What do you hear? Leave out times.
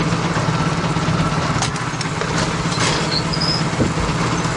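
Brunswick A-2 pinsetter running: a steady motor-and-drive hum with scattered clanks, knocks and short high squeaks.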